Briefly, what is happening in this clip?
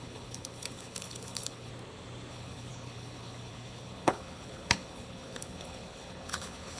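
Crusty sandwich bread crackling and rustling as gloved hands handle it.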